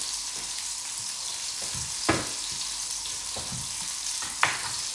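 Chef's knife cutting through raw peeled squash onto a wooden chopping board: a string of short knocks, the loudest about two seconds in and again near the end. A steady hiss runs underneath.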